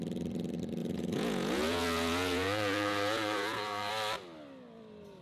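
Dirt bike engine running, then revved hard about a second in and held at high revs with a wavering pitch, cutting off abruptly near the end.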